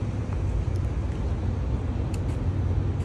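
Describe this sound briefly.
Steady low rumble of outdoor road traffic, with a few faint clicks.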